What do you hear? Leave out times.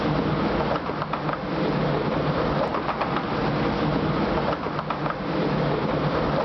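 Die-cutting machine running: a steady, loud mechanical din with a clatter of small ticks.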